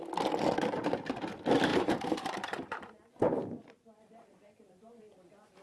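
A cardboard toy box being handled and opened: a rustling, rattling clatter of packaging for about three seconds, then one short loud burst. Faint voices follow near the end.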